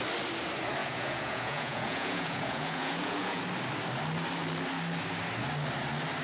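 Monster truck V8 engines revving hard and loud, the engine note rising and falling again and again as the trucks drive around the dirt arena.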